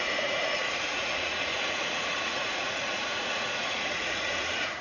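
Embossing heat gun running steadily, a fan whir with the hiss of hot air, as it melts embossing powder on a die-cut paper dragonfly. It is switched off near the end.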